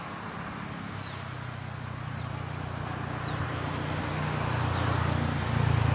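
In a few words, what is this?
car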